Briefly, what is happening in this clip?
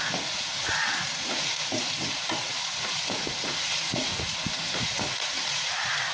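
Chopped onions and garlic sizzling in hot oil in a nonstick pan as they sauté, with a steady hiss. A spatula stirring them adds frequent scraping and tapping clicks.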